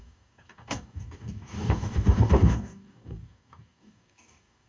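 Handling noise of a heavy replica championship belt being moved and lifted onto the shoulder: a sharp knock about half a second in, then about a second of louder rubbing and rustling with low thumps, and a few small knocks after.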